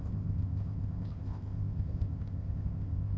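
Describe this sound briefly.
Steady low rumble of a boat's motor under wind noise on the microphone, with splashing water.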